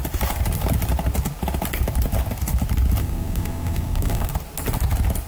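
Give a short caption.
Computer keyboard typing in quick runs of keystrokes, broken by short pauses.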